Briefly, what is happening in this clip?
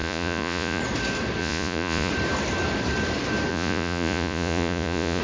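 Norfolk Southern freight train of tank cars, covered hoppers and boxcars rolling steadily past: a continuous rumble of wheels on rail, with clicking as the wheels cross rail joints.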